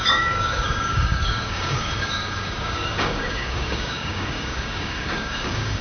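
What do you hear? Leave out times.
Wind chimes ringing in the breeze, their tones held and overlapping. Under them is a steady low wind rumble on the microphone, with a few sharp clicks along the way.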